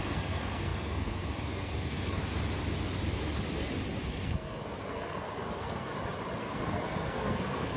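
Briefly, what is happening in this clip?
Pacific Ocean surf: waves breaking and washing in a steady rushing hiss.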